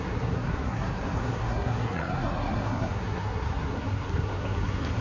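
Steady street traffic noise with a low, even rumble.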